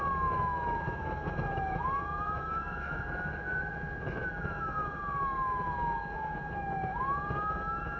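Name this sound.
siren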